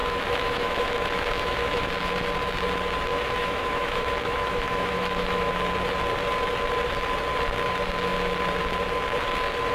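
Steady hiss and faint crackle of an old film soundtrack, with a thin steady tone and a lower hum running under it.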